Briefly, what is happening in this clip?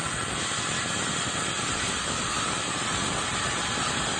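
Homemade table saw, a 7-inch circular blade driven by a salvaged jet-pump water-pump motor, ripping a 5 cm thick wooden board lengthwise. A steady, loud cutting noise throughout; the motor holds its speed through the cut without bogging down.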